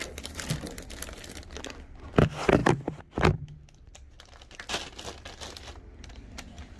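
Plastic popsicle wrapper crinkling and crackling as it is handled, with a cluster of louder crackles and bumps about two to three seconds in.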